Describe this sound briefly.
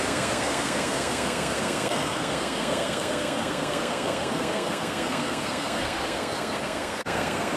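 Steady wash of choppy sea swell and breaking surf.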